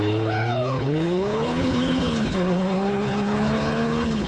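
Yamaha Viper snowmobile's 1049 cc three-cylinder four-stroke engine, swapped into a Yamaha YXZ 1000R side-by-side, heard from inside the open cab under hard acceleration. The engine pitch climbs, then falls sharply about a second in and again a little past halfway, as it shifts up through the gears. A short high whine rises and falls about half a second in.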